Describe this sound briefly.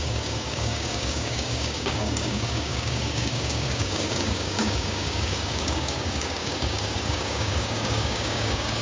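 N-scale model trains running on the layout: a steady low rumble and hiss of the small locomotive motors and wheels on the track, with a few faint clicks.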